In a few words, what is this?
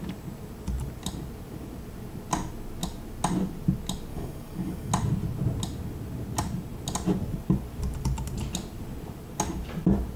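computer mouse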